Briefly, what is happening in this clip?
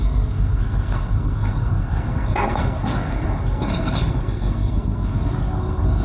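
A handful of sharp knocks and clinks.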